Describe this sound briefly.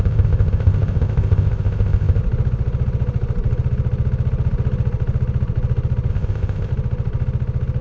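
Motorcycle engine idling steadily.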